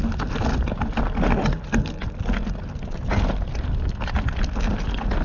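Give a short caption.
Mountain bike rolling over a trail of loose stones: knobby tyres crunching and clattering on the rocks and the bike rattling, over a steady low rumble.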